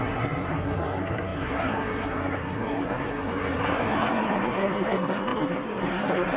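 A dense, steady rumbling noise with a low hum underneath, starting to fade away near the end.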